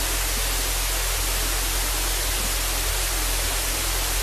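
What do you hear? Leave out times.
Loud steady hiss like static or white noise, with a steady low hum underneath.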